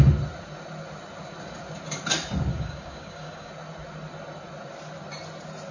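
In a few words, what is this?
kitchen knocks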